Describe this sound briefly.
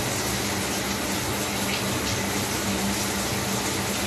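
Shower running: a steady spray of water hissing down, with a few faint splashes standing out now and then.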